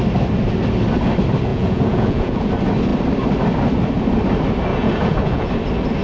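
Passenger train wheels running on the rails, a steady loud rumble heard close by, as from an open carriage door with a second train alongside on the next track.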